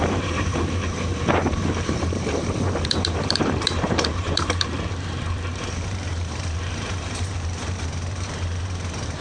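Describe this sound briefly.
Steady rumble of a bicycle riding on a paved towpath, picked up by a bike-mounted camera.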